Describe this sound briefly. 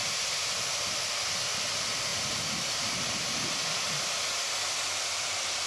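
Marcellus gas well venting: gas rushing out of the well's pipework with a loud, steady hiss, a powerful spray that holds constant throughout.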